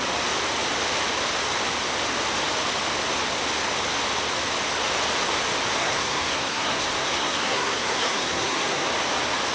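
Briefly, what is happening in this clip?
Steady rushing noise of a cruise boat underway on a lake: water streaming past the hull, mixed with wind.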